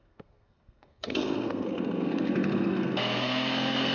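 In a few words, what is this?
chainsaw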